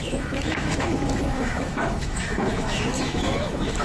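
A few faint, short animal calls.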